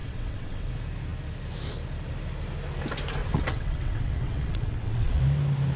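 Jeep Wrangler engine running at low revs as it crawls over rocks, rising to a louder, steadier pull about five seconds in. A few sharp knocks come about three seconds in.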